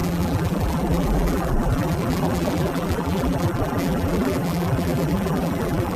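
Steady low rumble of a car driving on an asphalt road, tyre and engine noise heard from inside the cabin, with a brief bump about one and a half seconds in.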